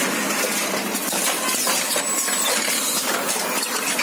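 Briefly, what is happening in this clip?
Paper cement-bag making machine (CBM 900 filling-bag machine) running.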